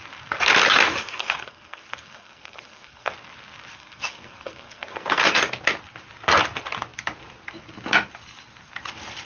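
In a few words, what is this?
stir-frying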